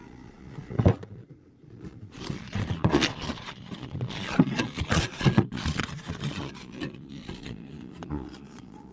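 Knocks, scrapes and rubbing of a metal time-capsule tin being handled as things are put into it, picked up from inside the tin. One loud knock comes about half a second in, a busy stretch of knocks and scrapes follows in the middle, and the handling grows quieter near the end.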